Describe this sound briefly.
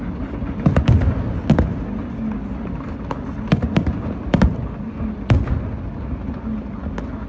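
Fireworks going off in an irregular series of sharp bangs, sometimes several in quick succession, over a steady background din.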